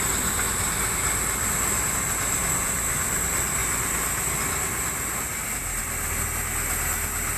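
Excavator diesel engines running steadily under a constant hiss, with a low drone that grows stronger about two-thirds of the way through.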